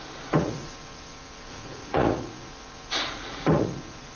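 Pneumatic cylinder driven back and forth by compressed air, knocking sharply at the end of its strokes: three knocks about a second and a half apart, over a steady hum.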